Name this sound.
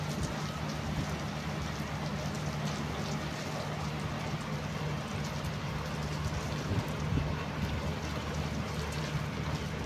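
rain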